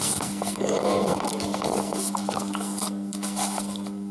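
Footsteps with rustling and clicking handling noise from a handheld camera being carried and turned, busiest in the first half, over a steady low electrical hum.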